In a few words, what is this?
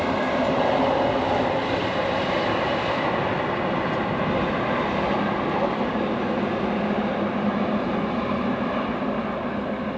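train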